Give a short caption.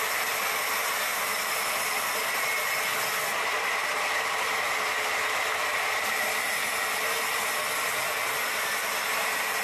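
Large sawmill band saw running and cutting lengthwise through a log.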